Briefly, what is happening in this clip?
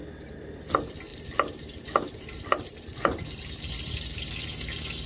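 Sliced onions and peppers sizzling in a frying pan on a portable gas stove, stirred with a wooden spoon that knocks several times against the pan.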